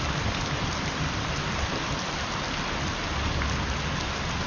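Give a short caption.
Steady rainfall heard through a window.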